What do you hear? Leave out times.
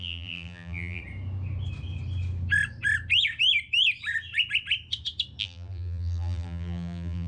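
Male orange-headed thrush singing.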